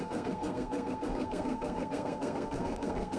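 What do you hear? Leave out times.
Brother SE600 embroidery machine stitching a design: a fast, even needle rhythm over a steady motor hum, with a few brief louder bumps along the way.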